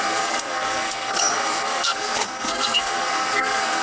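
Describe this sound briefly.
Light metallic clicks and clinks of nuts and washers being handled and started by hand on the exhaust manifold studs of a three-cylinder engine, over a steady background hum.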